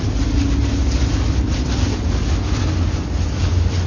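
Clear plastic bag crinkling and rustling in irregular crackles as groundbait is squeezed and kneaded inside it, over a steady low rumble.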